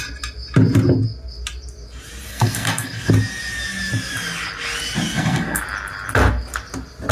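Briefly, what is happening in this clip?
Handling noise of plugging a power adapter and cables into an audio mixer: scattered clicks and knocks.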